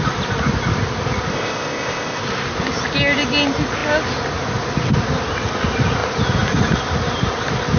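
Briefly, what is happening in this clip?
Many honeybees flying around their hive at once, a steady buzzing hum: a burst of flight activity as the colony comes out after rain.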